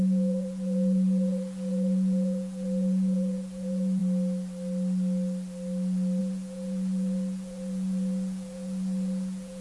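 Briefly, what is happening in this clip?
Singing bowl ringing on after being struck.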